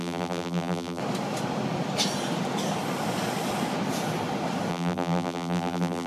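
Toronto subway train running between stations, heard inside the car: a steady rumble and hiss of wheels on the track.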